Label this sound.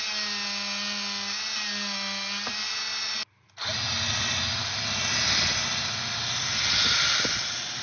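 rotary tool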